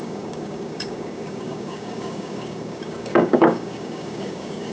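A wire whisk and spoon clinking against a stainless saucepan as slurry is whisked into a pomegranate glaze to thicken it. There is a light click about a second in, then a quick burst of two or three sharp clinks about three and a half seconds in.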